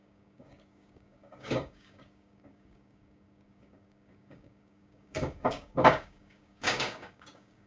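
Three sharp clacks in quick succession about five seconds in, then a short clatter a second later: hard plastic and metal IP camera parts and hand tools knocked and handled on a wooden workbench.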